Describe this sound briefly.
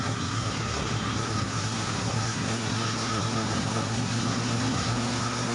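Mahindra 415 DI tractor's diesel engine running steadily under load while it drives a maize thresher, with the thresher's drum and blower working. The sound is a low steady engine drone with a constant high whine over it and a rushing noise.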